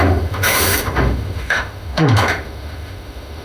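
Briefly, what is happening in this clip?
Caster bolts being tightened on a steel tool chest with a wrench.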